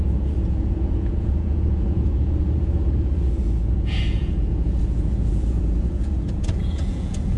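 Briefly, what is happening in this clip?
Road noise inside a moving vehicle's cabin: a steady low rumble of engine and tyres while driving.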